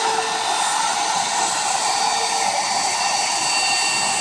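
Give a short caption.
Handheld electric wood router running at full speed while routing a wooden board: a steady high motor whine over a rushing noise from the spinning bit cutting the wood.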